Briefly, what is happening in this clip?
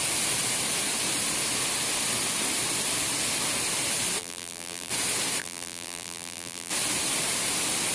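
Tall, narrow waterfall plunging down a rock cleft: a steady, unbroken rush of falling water.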